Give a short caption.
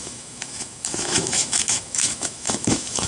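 Pokémon Pop Series 5 booster pack wrapper crinkling in the hands as it is handled, a scattered string of light clicks and rustles.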